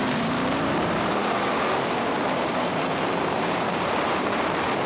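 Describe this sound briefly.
Race car's V8 engine heard from the open cockpit as the race starts.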